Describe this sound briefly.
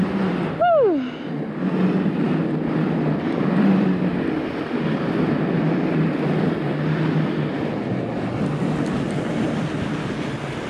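Wind rushing over an action camera's microphone as a fat bike rolls fast down a packed-snow trail, a steady rushing noise with a low tyre hum that comes and goes.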